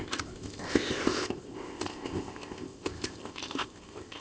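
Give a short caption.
Close-miked wet chewing and lip-smacking of rice and curry eaten by hand, a dense run of quick irregular mouth clicks.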